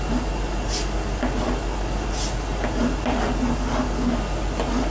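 Chalk drawing on a blackboard: a few sharp taps as the chalk meets the board, and a couple of short scratchy strokes, over a low steady hum.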